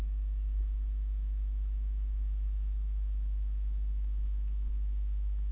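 Steady low electrical hum, a mains-frequency buzz in the recording, with a few faint short clicks scattered through it.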